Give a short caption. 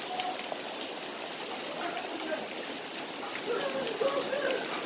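Heavy downpour of rain mixed with hail, a steady hiss with water gushing off the roof edge.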